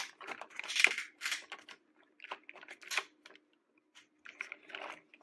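Hard plastic toy construction trucks handled by hand: irregular clicks and clacks as the toy crane's grabber arm is moved and the plastic logs on its trailer are taken hold of.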